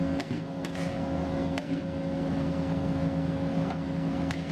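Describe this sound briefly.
Steady roar of a commercial wok station, its burner and extractor running.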